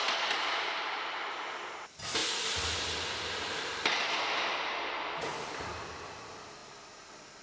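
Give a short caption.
A Finkbeiner Hebeboy pneumatic column lift cycling in steps.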